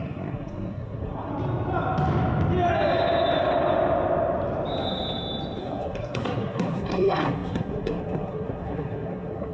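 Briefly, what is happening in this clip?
Volleyball bouncing and being struck, echoing in an indoor sports hall, with players and spectators shouting.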